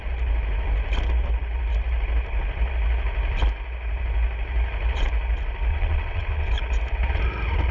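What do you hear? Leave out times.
Honda CRF250 dirt bike's single-cylinder four-stroke engine running while being ridden, under heavy, steady wind rumble on the microphone. Scattered sharp knocks come through as the bike goes over the rough road surface.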